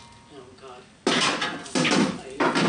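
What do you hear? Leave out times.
Loud metal-on-metal clanks and rattles from tools and parts being handled during an engine removal: about five sharp hits.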